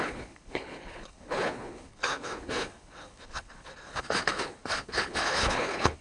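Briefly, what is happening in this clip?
Irregular rubbing and wiping: a glove or cloth clearing dirt from motocross goggles.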